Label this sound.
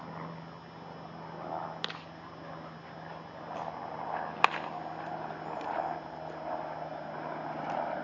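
baseball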